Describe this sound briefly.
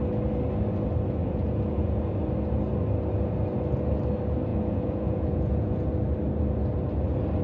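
KTX high-speed train heard from inside the passenger cabin while running at speed.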